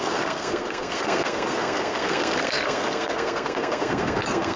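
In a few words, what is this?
sailing boat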